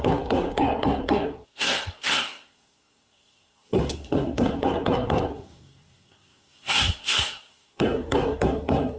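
A Doogee S86 rugged smartphone being rapped repeatedly against a hard surface to knock water out of its microphone opening, which the water had muffled. Three runs of sharp knocks, about four or five a second, with two short noisy rushes between them.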